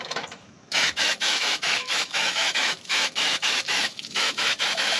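Refillable compressed-air sprayer with its nozzle removed, blasting brake cleaner onto a drum-brake backing plate in a high-volume hissing spray. The spray starts about a second in and comes in short, rapid spurts, about three a second.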